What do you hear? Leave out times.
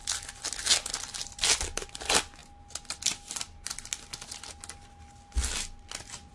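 Foil wrapper of a trading-card pack crinkling and tearing as the pack is opened by hand, in a run of short irregular crackles and snaps.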